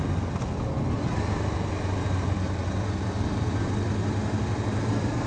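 Honda CBR500's parallel-twin engine running at a steady speed while the motorcycle is ridden, with a constant engine hum over road noise.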